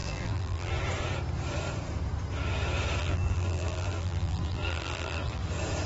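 A person breathing heavily through the nose, about one breath a second, each with a faint whistle, over a steady low hum.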